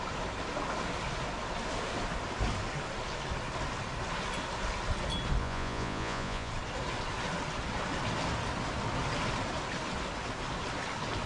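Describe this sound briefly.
Water rushing and splashing along the hull and in the stern wake of a sailboat under way downwind.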